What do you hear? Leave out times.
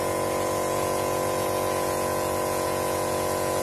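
Air compressor running steadily with a constant hum, driving a hopper spray gun that blows travertine texture plaster onto a wall with a steady hiss of air.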